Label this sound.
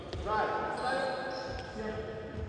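basketball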